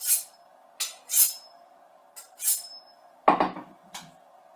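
Sabatier kitchen knife stroked along a steel honing rod, three quick scraping strokes about a second apart, each leaving a thin high ring; this even ring on every stroke is the sign of a steady honing angle. Near the end comes a louder knock and a lighter clink of metal.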